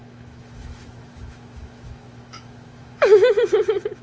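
A Rhodesian Ridgeback/McNab/English Lab mix puppy gives one loud, warbling, howl-like vocalization about a second long, its pitch wobbling quickly up and down, starting about three seconds in.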